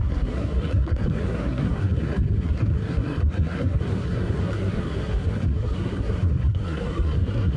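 Wind buffeting the microphone of a moving motorcycle, a steady gusty rumble with the bike's engine and road noise underneath.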